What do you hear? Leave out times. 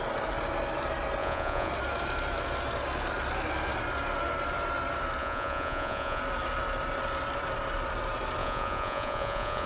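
Electric motor and gearbox of a 1/10-scale RC crawler whining steadily as it crawls through muddy water, the pitch drifting slightly with throttle, over the wash of water around the tyres.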